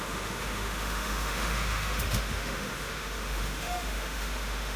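Truck engine idling steadily while the truck waits at a stop line, heard from inside the cab.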